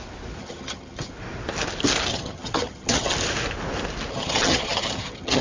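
Parchment paper rustling and crinkling as it is slid and rearranged on a metal sheet pan under a loaf of dough, with several sharper crackles.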